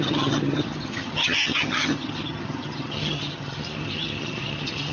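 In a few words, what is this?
motor scooter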